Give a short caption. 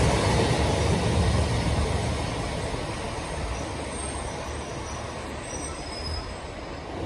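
Northern Class 150 Sprinter diesel multiple unit passing close by: its diesel engines and wheels running loud and steady on the track.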